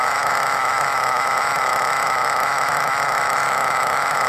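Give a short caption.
Hobao Mach two-stroke nitro engine idling steadily with the truggy on a stand, on its first break-in tank and set rich as the manual calls for.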